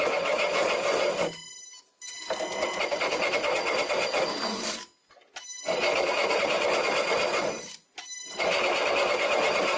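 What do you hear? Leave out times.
Old sliding-spindle bench lathe running while its tool bit cuts a screw thread into water-soaked, frozen Meranti wood.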